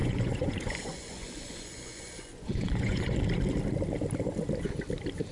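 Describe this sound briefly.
Scuba diver breathing through a regulator underwater: a short hiss on each inhale.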